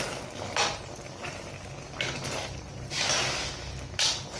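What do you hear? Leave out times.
A spoon stirring a thick, creamy chicken and vegetable stew in a pot: irregular scraping strokes, with sharp clinks now and then as the spoon knocks against the pot.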